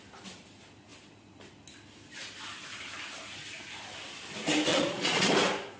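Water running and pouring into a container, building from about two seconds in and loudest for about a second near the end.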